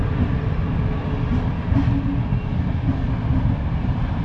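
A train passing close by, a steady low rumble.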